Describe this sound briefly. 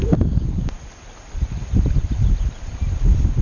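Wind buffeting the microphone: an uneven low rumble that rises and falls in gusts.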